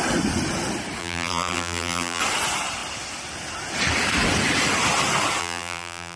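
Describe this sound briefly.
Small waves breaking on a sandy beach.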